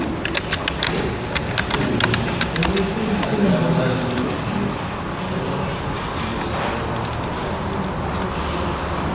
ESAD.CR, Portugal - Biblioteca ESAD - Sala de Informática
Recorded with TASCAM DR40